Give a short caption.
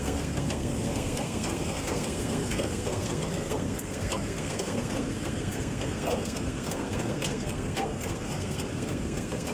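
Typhoon rain falling steadily: an even hiss dotted with many small, sharp drop impacts.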